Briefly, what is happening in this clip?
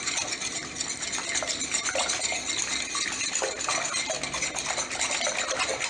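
A Danish dough whisk stirs sourdough starter into water in a glass mixing bowl.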